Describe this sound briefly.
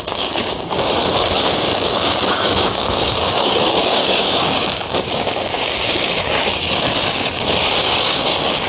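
Tissue paper crinkling and rustling as it is pulled away from a small item being unwrapped.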